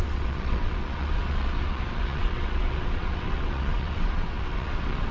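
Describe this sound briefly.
A car driving along at a steady pace: constant road and engine noise with a deep rumble and a faint steady hum.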